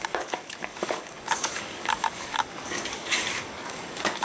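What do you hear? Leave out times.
Hands rubbing and crumbling a crumbly rice-flour mixture in a stainless steel bowl: an irregular run of short scratchy rubs and small clicks as fingers work the flour against the bowl.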